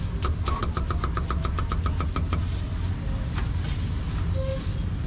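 A knife chopping grilled meat on a chopping board in a fast even run of strikes, about ten a second, for about two seconds, then a few single chops. Under it is a steady low rumble of street traffic and engines, and a brief high squeal about four and a half seconds in.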